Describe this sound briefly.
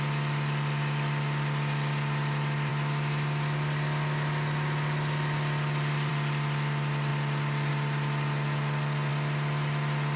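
Circular sawmill running with a loud, steady drone as its large blade saws a board from a poplar log.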